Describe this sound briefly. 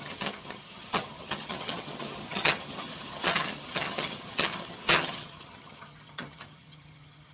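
Heavy machinery at work: two long spells of rapid, irregular knocking and clattering, with a steady low engine tone showing through in the quieter stretch between them.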